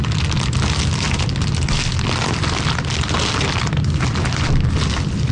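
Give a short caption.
Thick plastic vacuum-seal packaging crinkling and rustling in irregular spells as it is handled and pulled at to tear it open.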